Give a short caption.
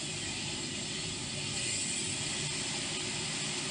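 Hot air rework station blowing a steady hiss of hot air onto a MOSFET to reflow its solder onto a laptop motherboard.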